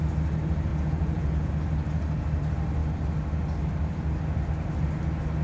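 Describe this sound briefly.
Ship's engine and machinery droning steadily and low, heard from on deck.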